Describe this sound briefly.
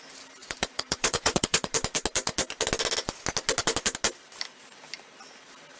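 Ball-peen hammer tapping a thin sheet-steel bottle opener on an anvil face in several quick runs of light, rapid blows with short pauses between, bending the ear piece down.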